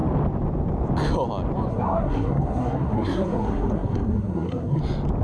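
Wind buffeting the microphone in a steady rush over a low, constant hum, with a few faint voice fragments about a second in.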